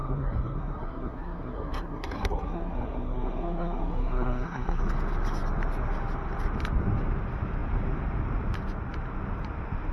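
Street ambience: a steady low rumble of vehicles, with a few sharp clicks scattered through it.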